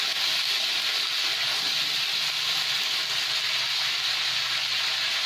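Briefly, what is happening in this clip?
Diced potatoes, green peas and white radish hitting hot oil and cumin seeds in a wok.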